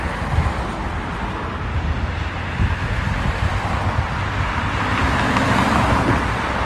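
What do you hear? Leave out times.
Road traffic on a multilane city street.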